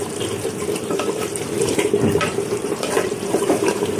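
Mutton curry bubbling in a clay handi as a wooden spatula turns it over, with small irregular pops and soft scrapes of the spatula against the pot.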